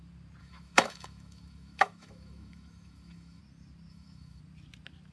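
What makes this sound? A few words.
machete chopping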